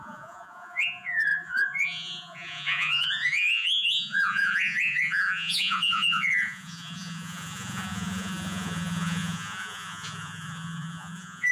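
White-rumped shama (murai batu) singing: a loud run of quick, rising and falling whistled notes for several seconds. Then a stretch of hiss over a low hum, and a few more sharp notes near the end.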